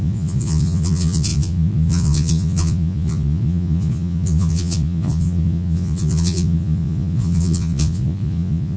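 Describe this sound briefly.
Fingers typing on a small keyboard: soft key clicks in uneven runs and pauses.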